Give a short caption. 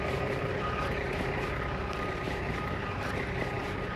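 A parked vehicle's engine running steadily, a constant drone with a steady high whine on top.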